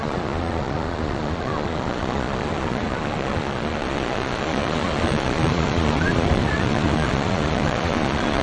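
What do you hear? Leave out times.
Surf washing onto a sandy beach: a continuous wash of small breaking waves that swells and eases.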